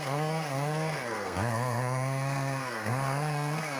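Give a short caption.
Stihl MS 382 two-stroke chainsaw running at full throttle while ripping along a log.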